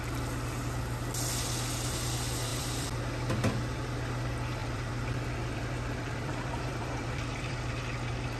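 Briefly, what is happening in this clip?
Kitchen work over a steady low hum, with a few light clinks while batter is stirred.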